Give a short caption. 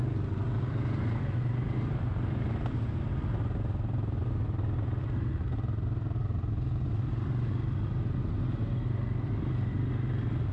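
Quad bike (ATV) engines running close by, a steady engine hum.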